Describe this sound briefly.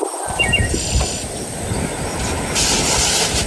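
Soft rustling and crinkling of aluminium foil and food being handled, with a few short bird chirps.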